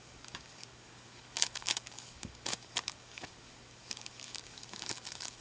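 A foil trading-card pack wrapper being handled and torn open, giving quiet, scattered crinkles and crackles.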